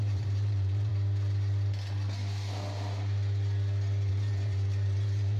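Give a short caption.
Vibrating channel trays of a 24-channel tablet-counting sachet packing machine running, a steady low hum with a faint rattle of the small parts moving along the channels.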